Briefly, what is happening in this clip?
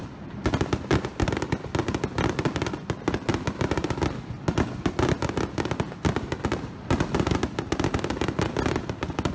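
Aerial firework shells bursting. A few single bangs come first.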